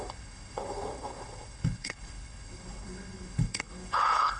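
Computer mouse clicking, two sharp clicks about a second and a half apart, each with a soft low thump just before it, over faint room noise. Near the end there is a brief, louder rush of noise.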